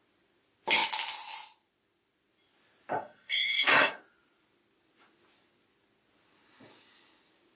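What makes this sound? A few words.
coin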